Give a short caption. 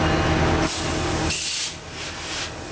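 Train's diesel locomotive rumbling.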